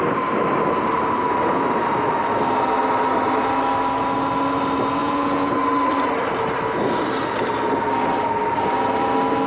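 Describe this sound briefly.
Sur-Ron X electric dirt bike's motor whining steadily while riding on a wet street, over a hiss of wind and tyre noise.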